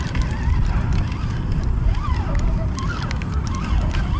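Wind buffeting the microphone, with light scattered clicks from a spinning reel as its handle is cranked to bring in a fish.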